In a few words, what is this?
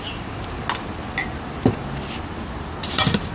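dishes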